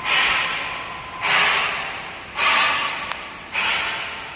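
A rhythmic hissing swish repeating about once a second, each one rising sharply and dying away over about a second.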